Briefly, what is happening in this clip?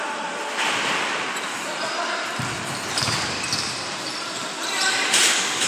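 Futsal ball being kicked and bouncing on a hard indoor court, several sharp impacts, among players' shouts and calls, with the echo of a large sports hall.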